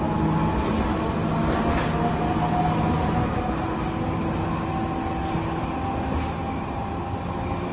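Hiroshima Electric Railway (Hiroden) tram No. 705 pulling away along the street track. Its motors and wheels on the rails give a steady hum of several tones, with a faint high squeal, fading slowly as it moves off.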